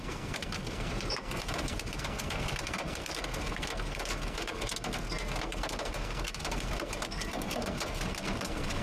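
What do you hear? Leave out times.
Large hail and rain pelting a moving car, a dense, irregular clatter of hailstones striking the body and windshield over the low rumble of the car on the road.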